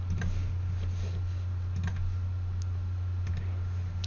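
A few faint computer mouse clicks, spaced out, with two in quick succession near the end, over a steady low hum.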